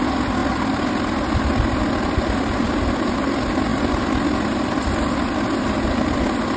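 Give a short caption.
A steady low mechanical hum with a handful of faint clicks scattered through it.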